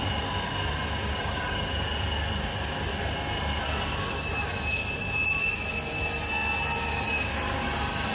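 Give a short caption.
Electric meat mincer running: a steady motor hum with a squealing whine, broken by several short spells of louder high screeching as it is fed.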